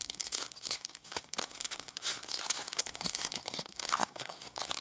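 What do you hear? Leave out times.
Foil-lined wrapper of a Panini trading card pack being torn open and crinkled by hand: a continuous run of sharp crackles and rustles.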